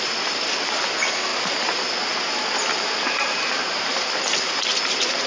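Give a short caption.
Steady high-pitched drone of insects, two unchanging tones, with a few light clicks and rustles in dry leaves.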